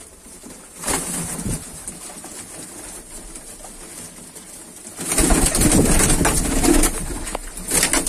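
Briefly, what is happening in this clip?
Domestic pigeons cooing in a small loft.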